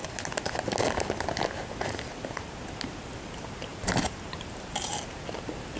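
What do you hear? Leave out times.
A Kit Kat wrapper being handled and opened: the red plastic outer wrapper tearing and the white paper inner wrapper crinkling as it is unfolded.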